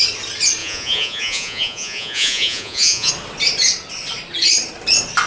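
Budgerigars chattering in rapid, irregular short high chirps and squeaks, with a single sharp knock about five seconds in.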